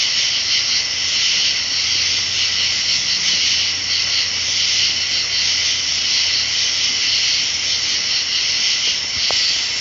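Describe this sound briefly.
Dense, steady high-pitched chorus of night insects.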